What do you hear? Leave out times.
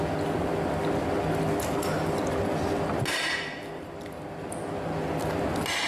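A person eating noodle soup.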